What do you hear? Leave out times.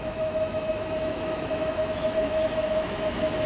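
PKP Intercity ED161 Dart electric multiple unit moving along an underground platform.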